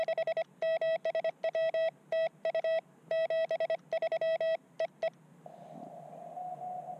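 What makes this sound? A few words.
Morse code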